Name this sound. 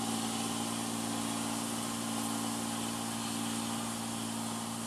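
combine harvester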